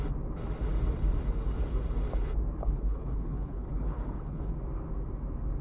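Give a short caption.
Car interior and road noise heard through a dashcam microphone while driving slowly on a rough village road: a steady low rumble.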